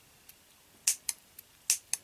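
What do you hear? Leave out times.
Scissors snipping thin cereal-box cardboard.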